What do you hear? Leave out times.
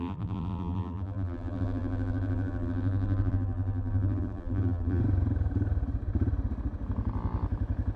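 Small two-stroke dirt bike engine revving up and down.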